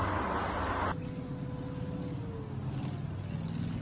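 Outdoor background noise from phone footage: a rushing noise that cuts off suddenly about a second in, followed by a quieter low, steady hum.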